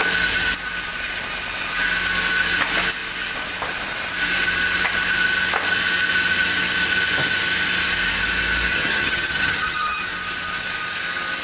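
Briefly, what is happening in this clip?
Large vertical band saw running and ripping wooden boards: a steady high whine and hiss from the blade over a low rumble that swells and eases as each board is fed through, with occasional light knocks of boards being handled.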